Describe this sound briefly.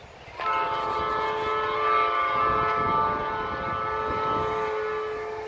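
Diesel freight locomotive air horn sounding the grade-crossing signal as the train approaches: two long blasts, a short one.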